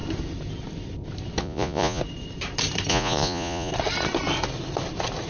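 Paper wrapping of a parcel being handled and pulled open by hand: rustling and crinkling with scattered clicks and taps.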